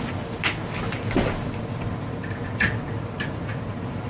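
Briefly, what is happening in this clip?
A handful of faint, sharp plastic clicks and taps.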